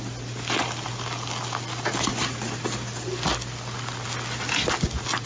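Scattered soft crackles and clicks of a crinkly brown object being handled and torn open by hands, over a steady low hum.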